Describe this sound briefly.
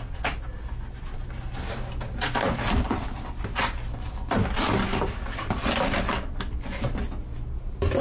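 Cardboard packaging being pulled open and folded back off a new aluminium car A/C condenser: irregular crackles, rustles and knocks.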